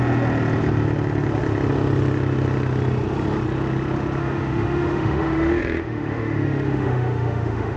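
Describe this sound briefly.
Honda CG 160 Fan's single-cylinder four-stroke engine through a straight can exhaust, ridden with the throttle opening and closing.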